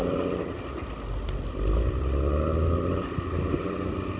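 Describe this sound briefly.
A heavy machine's engine running and revving up and down.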